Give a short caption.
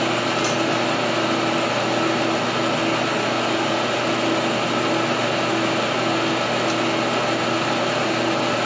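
Steady mechanical hum, its low tone pulsing evenly.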